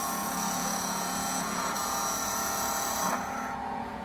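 Automatic wood-bead lathe running: the spindle whines steadily while a drill bit bores into the end of a spinning wooden dowel, giving a shrill cutting hiss. The cutting noise drops away for about a second near the end, leaving the machine's hum.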